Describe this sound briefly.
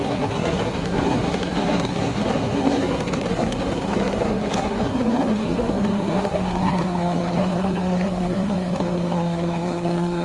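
Volvo S60 Challenge race car's five-cylinder engine running hard at speed, heard inside the stripped, roll-caged cabin.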